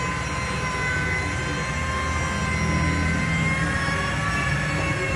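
Steady machine noise: a whine of several held tones that drift slightly in pitch, over a low rumble.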